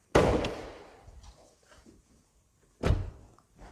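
Car door of a Mercedes-AMG GT43 4-door coupé shut with a heavy thud about a third of a second in, echoing in a large hall. A second similar thud follows about three seconds in.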